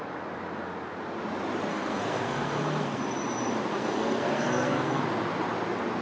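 Road traffic noise: a steady rush of passing vehicles that swells louder a second or two in.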